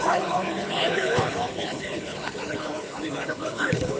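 Overlapping chatter and calls of spectators and players at a football match. A sharp thud near the end, the loudest sound, comes from the ball being kicked, with a fainter knock earlier.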